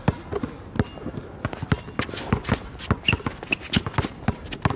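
Basketball dribbled hard and fast on an outdoor court, an irregular run of sharp bounces mixed with lighter sneaker steps and scuffs, and a couple of short squeaks around the middle.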